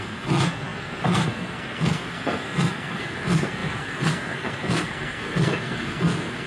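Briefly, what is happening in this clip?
Hr1 Pacific steam locomotive pulling away.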